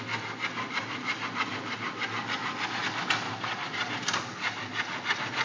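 Handsaw cutting through a wooden plank, a steady rasping with fast, even back-and-forth strokes.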